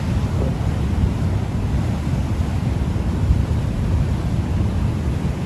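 Waterfall on a rain-swollen, muddy river: water rushing steadily over a rock ledge and churning in the pool below, a continuous rushing noise heaviest in the low end.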